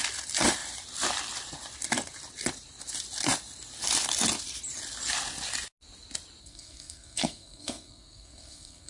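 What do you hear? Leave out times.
Grass and weed stalks being pulled up by hand, the roots ripping out of dry soil.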